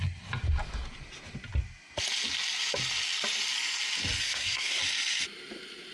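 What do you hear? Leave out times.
Kitchen knife tapping and scraping as it stirs food sizzling in a clay tajine base and chops onions on a wooden board, many short clicks and knocks.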